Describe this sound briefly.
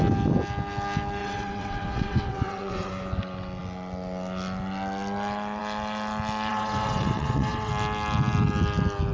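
Engine of a Great Planes U Can Do 3D .46 radio-controlled aerobatic model plane in flight, its propeller note gliding up and down with throttle and passes.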